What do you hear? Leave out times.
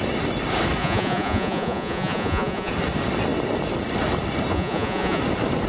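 A long freight train of gas tank wagons rolling past at close range, a steady rumble of wheels and bogies with scattered clicks over the rail joints.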